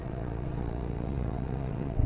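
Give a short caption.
TVS Apache 200 4V's single-cylinder engine running on the move, a steady low rumble that swells briefly a few times.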